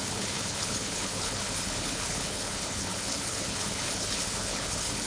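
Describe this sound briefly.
Beef mince patties sizzling in a hot non-stick frying pan: a steady, dense hiss like rain.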